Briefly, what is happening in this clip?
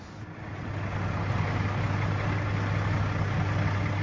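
Heavy diesel engines of a Komatsu WA320 wheel loader and a tandem-axle dump truck running steadily during snow loading.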